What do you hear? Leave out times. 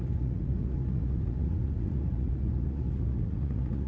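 Steady low rumble of engine and airflow noise inside the cabin of a Boeing 787-10 descending on final approach, with a faint steady hum above it.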